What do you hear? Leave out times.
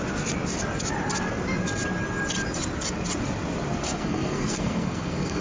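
A small paintbrush's bristles brushing dust and rust off a blender's push-button switch assembly.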